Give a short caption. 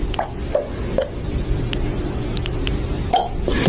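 A few soft, scattered pops and clicks over a faint low hum.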